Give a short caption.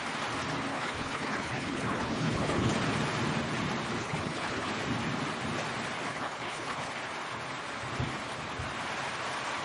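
Heavy rain falling steadily in a dense, even hiss, running off a corrugated roof edge.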